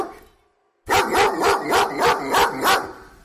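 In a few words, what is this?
dog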